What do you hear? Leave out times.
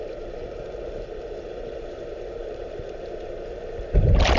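Underwater sound picked up through a diver's head-mounted GoPro.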